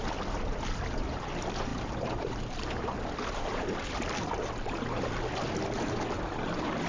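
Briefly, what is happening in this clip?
Small aluminium jon boat being paddled by hand: water splashing and lapping at the hull with the paddle strokes, and wind rumbling on the microphone.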